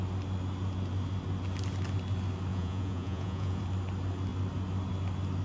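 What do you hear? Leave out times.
Steady low hum of kitchen machinery running, with a few faint clicks.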